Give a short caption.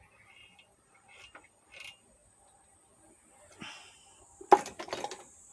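Scattered small clicks and taps of a hand tool and component leads as power MOSFETs are fitted onto an amplifier's heatsink board.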